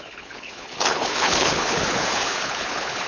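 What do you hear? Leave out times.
Sandy riverbank crumbling.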